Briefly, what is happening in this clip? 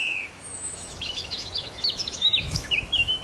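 Woodland birdsong.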